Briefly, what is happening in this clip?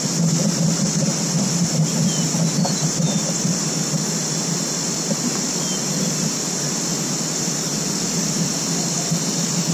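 Steady, high-pitched insect chorus of crickets.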